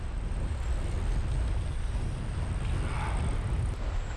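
Wind buffeting the microphone: a steady, heavy low rumble.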